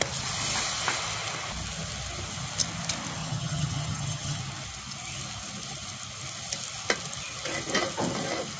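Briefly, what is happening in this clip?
Kokis batter deep-frying in a metal pan of hot oil over a wood fire, a steady sizzle throughout. A few sharp taps and clicks break through it.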